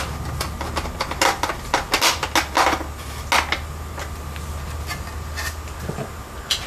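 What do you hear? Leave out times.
Light irregular clicks and taps of small parts and a tool being worked on a plastic truck gauge cluster.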